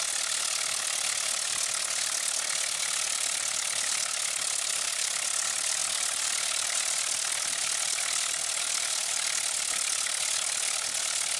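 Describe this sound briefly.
The reproduction 1909 Wright Military Flyer's four-cylinder engine running steadily on the ground, turning its two propellers.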